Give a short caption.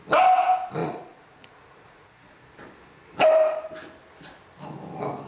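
Two dogs barking at each other in play.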